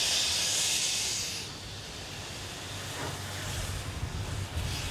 Sound effects > Other mechanisms, engines, machines
Steamtrain start and roll past from station
Umgeni Steam Railway steam loco pulling out of Kloof station in Durban South Africa. Whistle then shunt past and roll on. Can be used in full or lots of different sounds.